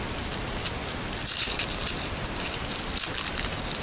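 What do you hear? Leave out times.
Foil trading-card pack wrapper being crinkled and torn open by hand: a handful of short crackling rustles over a steady background hiss.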